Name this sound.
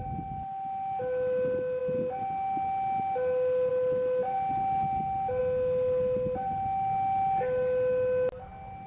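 level crossing alarm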